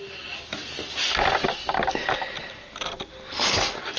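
A person sniffing through a runny nose, the loudest sniff near the end, amid light clicks of plastic toy-figure parts being handled.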